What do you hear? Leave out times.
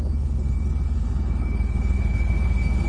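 V8 engine fitted with a freshly rebuilt Edelbrock 650 four-barrel carburetor, running steadily at idle.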